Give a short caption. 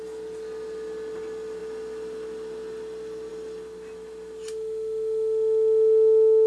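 Steady single-pitch test tone from a signal generator, received by the Magnavox console radio and heard through its speaker during AM alignment with the dial tuned near 600 kilocycles.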